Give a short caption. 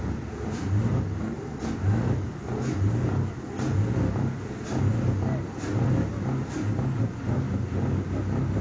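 Scania R560 truck's V8 diesel engine running at low revs as the truck creeps forward, steady throughout.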